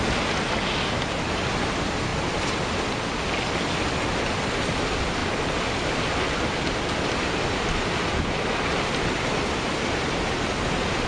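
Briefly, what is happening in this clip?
Tsunami floodwater rushing through a wrecked town, a loud steady roar of churning water carrying debris.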